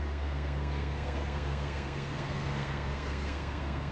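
Cable car station machinery running: a steady low hum and rumble from the drive and the turning bull wheel that moves the gondolas through the terminal.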